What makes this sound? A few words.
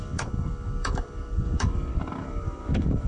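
wind noise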